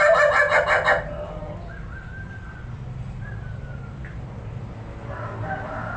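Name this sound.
rooster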